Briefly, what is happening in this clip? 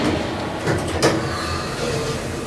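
SMW traction elevator's car doors working.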